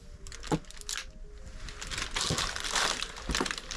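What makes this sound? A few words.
footsteps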